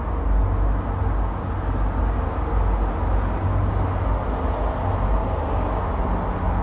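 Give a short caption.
Steady background noise: a low rumble with a hiss over it, even and unchanging throughout.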